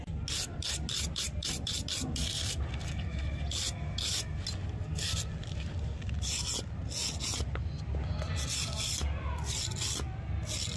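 Short, irregular rasping strokes of a hand tool scraping across the rusty metal frame of an antique revolver, about two to four strokes a second.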